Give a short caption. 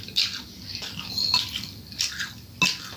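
Close-miked eating of fried instant noodles.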